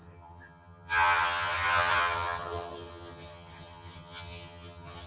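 Egg, coconut and onion batter sizzling as it is poured into hot oil in a frying pan: the sizzle starts suddenly about a second in, is loudest for the first second or two, then slowly dies down to a faint crackle.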